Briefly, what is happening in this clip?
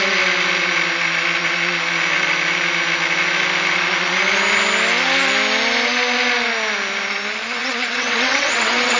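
SRD 260 quadcopter's brushless motors and propellers whining, heard from a camera mounted on the drone. The pitch rises and falls continually with the throttle.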